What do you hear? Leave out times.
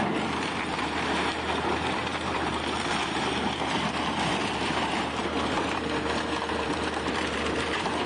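Hydraulic excavators working a demolition heap: a steady diesel engine drone under continual crunching, cracking and clattering of brick and timber debris being broken and dragged.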